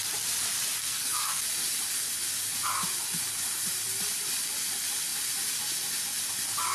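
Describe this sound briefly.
Julienned ginger and garlic sizzling in hot oil in an aluminium wok, stir-fried with a metal spatula that scrapes and knocks against the pan.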